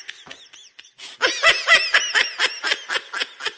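A person laughing: a quick run of short laughs, louder from about one and a half seconds in.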